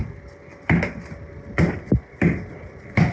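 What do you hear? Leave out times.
Footsteps on a hardwood floor.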